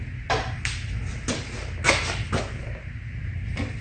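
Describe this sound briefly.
Light clicks and knocks of hand tools and metal engine parts being handled, about eight in all.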